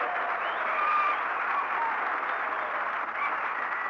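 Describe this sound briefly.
Large live studio audience applauding.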